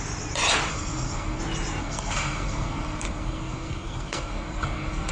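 Metal spoon and fork clinking and scraping against a plate of food, with two sharp clinks, one under half a second in and one about four seconds in, and lighter taps between.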